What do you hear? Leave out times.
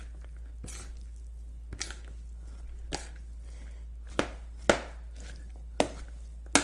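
Metal spoon stirring and tossing a quinoa and vegetable salad in a large bowl.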